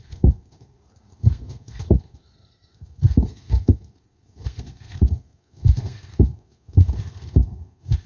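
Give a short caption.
Large rough boulder rocked back and forth on a flat stone slab, crushing dried pomegranate seeds.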